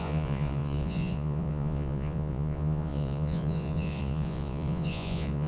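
Gulls calling a few times in short cries over the steady low hum of a ferry's engine.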